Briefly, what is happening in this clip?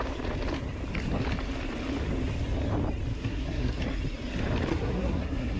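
Wind buffeting the microphone over the clatter of a Yeti SB130 mountain bike descending a steep rock garden: tyres rolling and knocking over rock and dirt, with frame and chain rattling.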